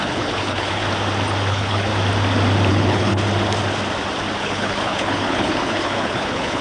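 Shallow stream running over stones, a steady rush of water, with a steady low hum underneath.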